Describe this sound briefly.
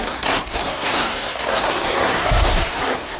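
Zippers on a fabric grow tent being run down and the stiff door flaps rustling and crinkling as they are pulled open.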